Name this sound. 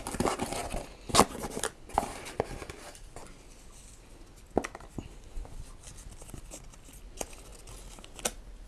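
cardboard box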